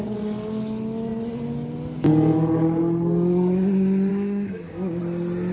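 Rallycross race car engines running at high revs as the cars race past on the circuit. A louder engine cuts in abruptly about one and a half seconds in, its note slowly falling, with a brief dip near the end.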